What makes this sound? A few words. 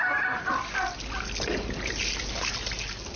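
frying food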